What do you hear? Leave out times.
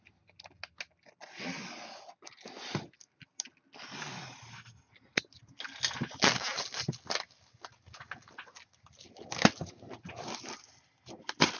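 Plastic shrink wrap being torn and crinkled off a cardboard box and the box being handled: a long run of irregular crackling rustles broken by sharp clicks and scrapes.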